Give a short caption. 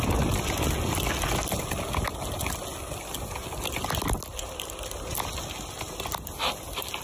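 Wind buffeting the microphone as a bicycle rolls over a gravel road, with scattered clicks and knocks as the bike rattles over stones.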